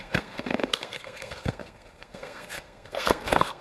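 A small cardboard box being handled and opened by hand: cardboard flaps scraping and rustling with sharp clicks, and louder tearing and scraping about three seconds in.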